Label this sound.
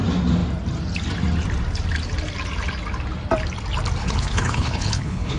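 pouring milk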